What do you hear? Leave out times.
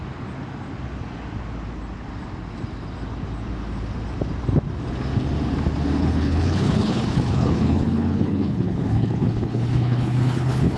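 Chevy 350 small-block V8 of a 1955 Chevy Bel Air, breathing through headers and glasspack dual exhausts, running as the car pulls out and drives past.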